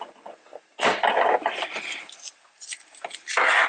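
A plastic wiring-harness connector being worked loose from a car's control module by hand: scraping and rubbing of plastic and wire in two short spells, about a second in and again near the end.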